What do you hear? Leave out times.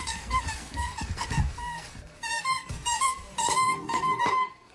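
A dog whining in a run of short, high calls.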